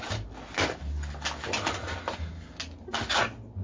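Cardboard shipping box being cut and opened: two sharp snaps of scissors or cardboard, one right at the start and one about a second in, then crackling and a scraping rush as the taped flaps are pulled open and the paper packing inside rustles.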